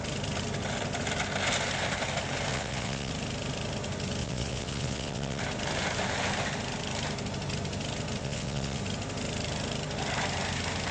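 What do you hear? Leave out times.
Heavy diesel demolition machinery runs steadily.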